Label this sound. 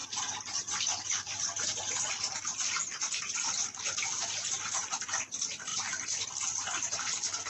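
hiss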